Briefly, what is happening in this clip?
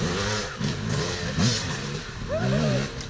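Two-stroke Yamaha YZ250 dirt bikes revving hard under load while climbing over logs, the engine pitch rising and falling again and again as the throttle is blipped, with more than one bike running.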